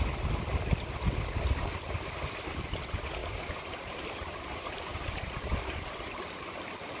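Shallow creek running over a stony bed: a steady rush of water, with an uneven low rumble beneath it.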